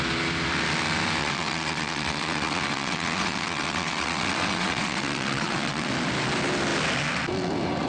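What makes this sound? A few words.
motocross bikes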